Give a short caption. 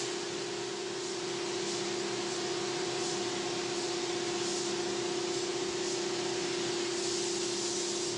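Air spray gun with a gravity-feed cup spraying paint onto a CNC-cut MDF panel.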